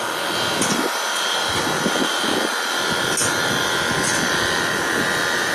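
Split air conditioner's outdoor-unit compressor running with a steady buzzing hum during a refrigerant pump-down. The high-pressure port is closed and suction pressure is falling as the refrigerant is drawn into the outdoor unit.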